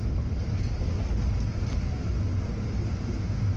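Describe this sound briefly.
City bus in motion, heard from inside: a steady low engine and road rumble.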